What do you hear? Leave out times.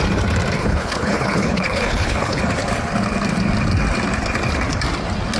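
Engine of a muck shredder machine running steadily, with a few brief clicks.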